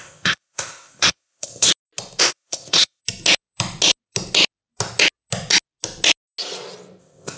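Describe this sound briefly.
Small magnetic balls snapping together with sharp clicks, one after another, with stretches of the balls rolling and scraping against each other.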